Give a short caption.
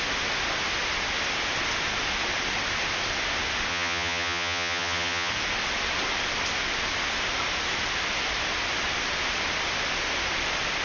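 Heavy rain falling steadily on leafy trees and a wet paved driveway: a loud, even hiss with no breaks.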